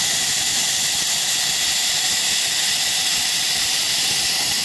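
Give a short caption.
LaserMen LM-2000 handheld fiber laser welder running a weld along a metal T-joint.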